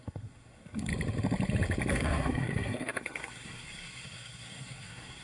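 Underwater burst of bubbles gurgling and crackling past the camera for about two seconds, starting about half a second in: typical of a diver's exhaled breath. It trails off into a few clicks and a faint hiss.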